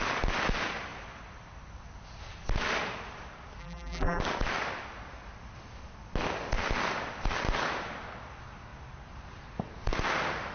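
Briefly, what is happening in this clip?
Dragon Inferno firecracker chain (Knallkette) going off on the ground.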